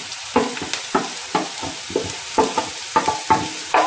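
Chopped onion and grated carrot frying in oil in a pan with a faint sizzle, while a spatula stirs them, knocking and scraping against the pan about three times a second.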